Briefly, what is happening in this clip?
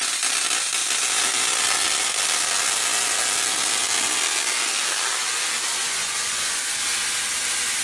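Homemade spark-gap Tesla coil with a salt-water capacitor and water top load running continuously, its spark discharge giving a steady harsh buzzing noise.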